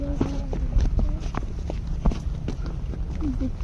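Footsteps walking on a dry dirt path, irregular scuffs and ticks. A person's voice holds one low note through the first second or so and murmurs briefly near the end.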